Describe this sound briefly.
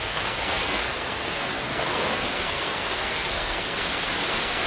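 Ocean waves rushing and breaking, with wind on the microphone.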